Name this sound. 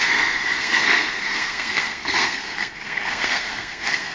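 rake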